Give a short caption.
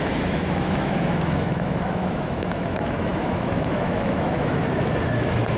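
Wet-road city traffic in steady rain: cars, motorbikes and autorickshaws passing with engine noise and tyre hiss on the water, under an even hiss of rain.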